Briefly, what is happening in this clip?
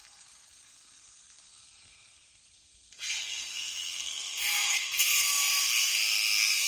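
Circular saw cutting old scrap wood boards. Light knocks of boards being moved come first.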